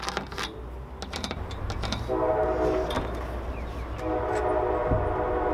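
Train horn sounding twice, a short blast and then a longer one, over a steady low rumble. A few light knocks come before the first blast.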